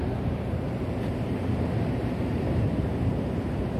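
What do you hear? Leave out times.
Steady low engine rumble of a ship under way, with a held hum and the rush of wind and water.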